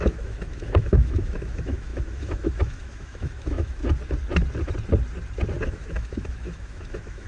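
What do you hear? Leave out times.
Wind buffeting a microphone mounted on a windsurf boom, with rushing water and irregular sharp clicks and knocks, as a windfoil board sails on its hydrofoil.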